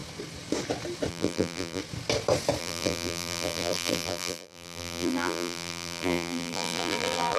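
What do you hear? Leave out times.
A metal spoon stirring chopped tomatoes frying in a steel kadai, clinking and scraping against the pan over a steady sizzle.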